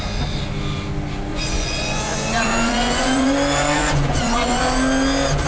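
BMW 325 Group A rally car's straight-six, heard from inside the cabin, pulling hard: the revs climb, drop sharply at an upshift about three and a half seconds in, climb again, then ease off near the end.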